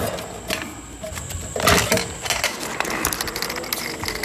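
Scattered small clicks and knocks of hands handling a rotary rock tumbler's rubber barrel and unscrewing the knob on its metal lid, the loudest knock about two seconds in. A steady hum fades out in the first half second.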